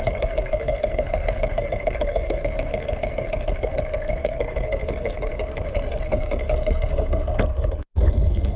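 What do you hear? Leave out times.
Steady hum of a boat engine heard underwater, over a heavy low rumble of water against the camera.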